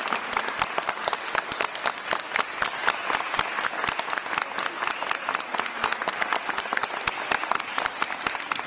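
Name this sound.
applause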